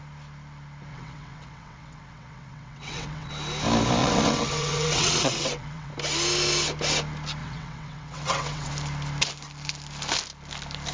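A cordless drill running in two short bursts, its motor pitch shifting as it spins, about three and a half and six seconds in, followed by scattered sharp knocks and clicks.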